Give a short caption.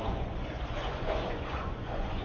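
Swimmers splashing and water lapping in a tiled indoor pool hall.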